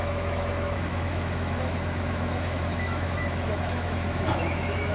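A fire truck's engine running steadily with a constant low drone, with voices faint underneath.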